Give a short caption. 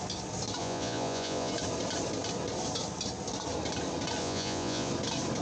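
Metal ladle repeatedly scraping and clanking against a wok while stir-frying, over a steady sizzle and the rush of a high-output gas wok burner.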